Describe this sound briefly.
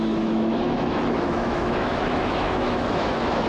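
Yamaha GP1800R SVHO personal watercraft's supercharged four-cylinder engine running hard under load, over a rush of wind and water.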